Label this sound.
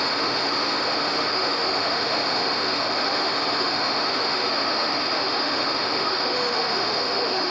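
milling machine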